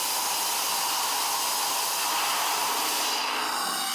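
Compressed air hissing steadily through the inlet valve into a sealed hyperbaric oxygen chamber as it starts to pressurise. The hiss changes tone slightly about three seconds in.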